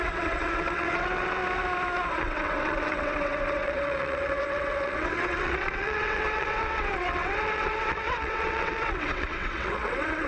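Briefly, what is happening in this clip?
Pro Boat Miss Geico RC racing catamaran's motor running at speed, its whine rising and falling with the throttle and wavering rapidly in stretches, over a rush of water and wind.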